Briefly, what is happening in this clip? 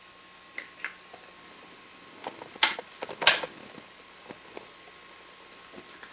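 Hard plastic shapes clattering and knocking against a plastic shape-sorter cube.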